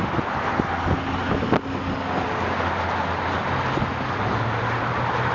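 Highway traffic passing, a steady rush of tyres and engines, with a low vehicle engine hum that shifts up in pitch a little after halfway.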